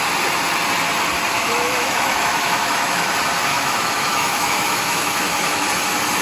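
Sawmill saw running steadily, a constant even hiss and whine, while a large teak stump is fed along the carriage to the blade.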